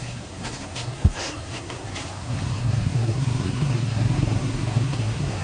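Low steady background hum, with one sharp knock a little over a second in.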